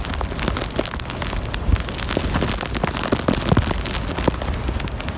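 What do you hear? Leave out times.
Rain falling steadily, an even hiss with many sharp ticks of individual drops.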